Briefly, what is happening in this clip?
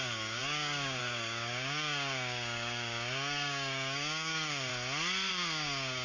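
Top-handle chainsaw cutting into a maple trunk at high revs.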